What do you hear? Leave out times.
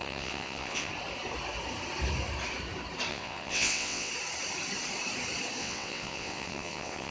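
Foundry mold conveying line running with a high, steady hiss.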